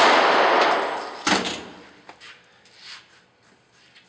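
Glock 19 9mm pistol fired in a rapid string in an indoor range, the shots running together in the room's echo and fading out, with one last sharp shot about one and a half seconds in. A few light clicks follow.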